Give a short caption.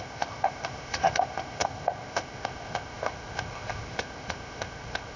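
Pestle pounding red chillies in a clay mortar.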